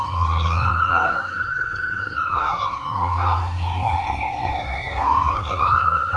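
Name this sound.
siren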